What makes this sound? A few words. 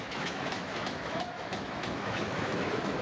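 referee whistle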